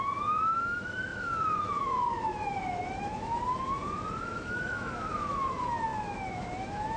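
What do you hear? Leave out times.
Fire engine's siren sounding a slow wail.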